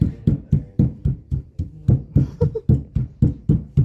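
Wooden pestle pounding in a stone mortar, a steady run of dull thuds at about four strokes a second: peanuts being crushed for peanut sambal.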